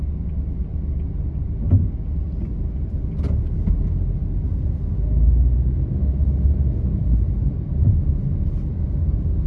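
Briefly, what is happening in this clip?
Steady low rumble of a car moving slowly in stop-and-go city traffic, heard from inside the cabin, with a few faint clicks.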